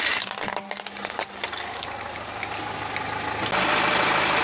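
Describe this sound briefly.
Car engine idling as the tyre rolls onto small plastic toy trucks, with clusters of sharp cracking and snapping as the toys are crushed, several times over.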